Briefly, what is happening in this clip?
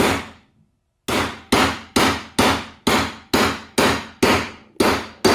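Hammer blows on a metal seal driver, tapping a rear seal into a Borg-Warner T5 transmission's aluminium extension housing.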